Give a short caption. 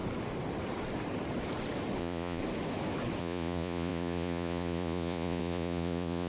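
Ocean surf breaking and washing over a sandy shore, with wind rumbling on the microphone.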